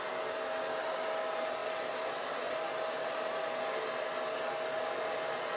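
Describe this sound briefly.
Handheld hair dryer running steadily, blowing on wet hair: a loud, even rush of air with a constant whine.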